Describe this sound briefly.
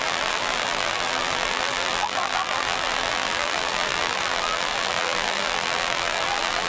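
Fountain jets shooting up and splashing back into the pool: a steady, even rush of falling water.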